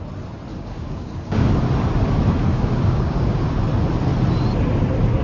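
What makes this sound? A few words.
traffic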